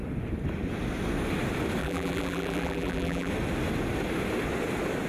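A steady rushing noise with no tone or beat, swelling a little and starting to fade near the end.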